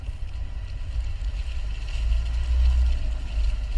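Mini Cooper S Countryman ALL4 driving across wet, muddy grass, heard through a camera mounted low on the bodywork beside the front wheel. The tyres, engine and wind on the microphone make a heavy, steady low rumble that swells a little about two to three seconds in.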